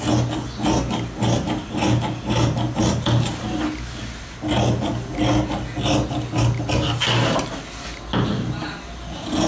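Fabric scissors cutting through tricoline cotton on a tabletop: a series of crunchy snips, about one to two a second, with a short pause about four seconds in.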